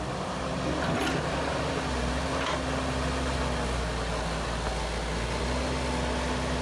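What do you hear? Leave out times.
CAT hydraulic excavator's diesel engine running steadily, its pitch stepping up and down with hydraulic load as it digs and swings.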